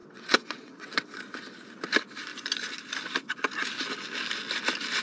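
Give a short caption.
Plastic wrapper of a McNugget Buddies toy being handled and torn open.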